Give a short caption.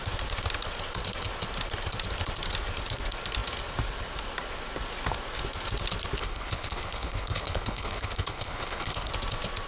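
Typing on a computer keyboard.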